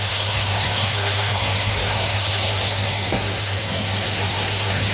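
Steady hiss of food cooking on an electric hob, with pasta boiling and broccoli heating in a frying pan, over a low steady hum.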